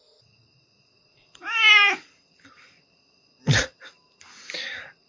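A cat meows once, a short call about two seconds in, followed by a sharp thump.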